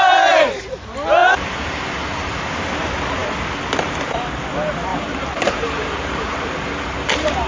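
Young men yelling and cheering for about a second and a half. Then skateboard decks clack sharply on the pavement three times, about a second and a half to two seconds apart, over a low steady hum and faint voices.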